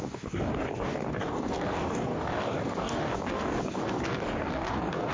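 Wind buffeting the phone's microphone: a steady, loud low rumble that covers most other sound.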